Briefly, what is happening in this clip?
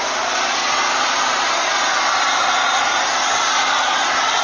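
Pressure washer running steadily, its spray from the wand hissing, with a slowly wavering pitch.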